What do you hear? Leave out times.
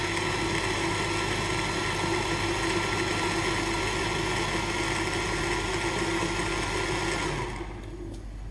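Countertop blender motor puréeing chopped tomatoes, cucumber, pepper, onion and tomato juice into gazpacho.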